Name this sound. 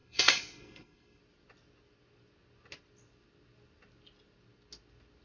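blowgun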